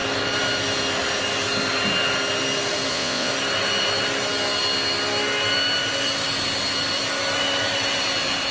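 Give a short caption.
Electric belt sander running on a wooden plank: a loud, steady motor whine over the rasp of the belt.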